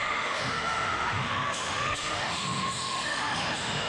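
A basketball being dribbled on a hardwood gym court during a game, with many short sharp sounds over a busy background of players and a small crowd.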